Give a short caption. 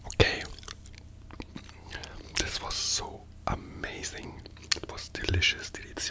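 A man whispering close to a sensitive microphone, with frequent wet mouth clicks and smacks between the words.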